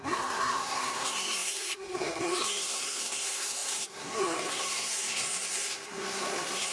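Handheld rotary tool grinding into a white part in passes of about two seconds, with short breaks between them, over a steady hum from a vacuum hose drawing off the dust.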